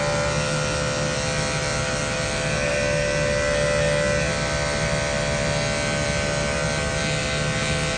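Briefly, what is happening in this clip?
Corded electric pet grooming clippers running steadily with an even buzzing hum while trimming the hair on a puppy's paw pads.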